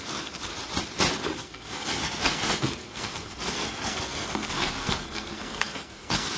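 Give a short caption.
Continuous irregular crackling and crunching handling noise, with frequent sharp clicks and knocks.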